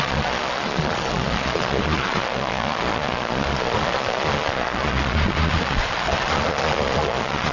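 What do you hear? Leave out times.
Sea waves washing and splashing against the concrete blocks of a breakwater, rising and falling in surges. Wind buffets the microphone with a gusty low rumble.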